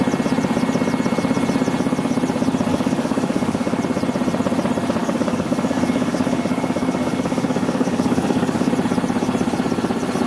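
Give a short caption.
Steady engine and rotor noise of a military helicopter in flight, heard from inside its cabin, with a fast even flutter and a constant whine.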